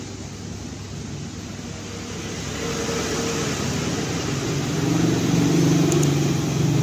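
Steady background noise with a low hum that grows louder over the second half.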